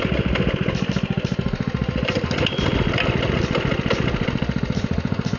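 Baja mini bike's small single-cylinder engine idling with a steady, rapid putter, after being dumped in the mud. A few sharp clicks and knocks come through over it.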